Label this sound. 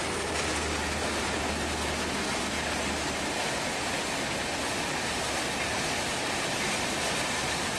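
train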